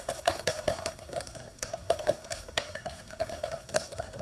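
A long spoon stirring chocolate powder and hot water in a plastic cup, clicking rapidly and irregularly against the cup's sides.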